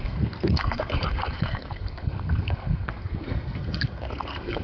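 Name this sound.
kayak paddle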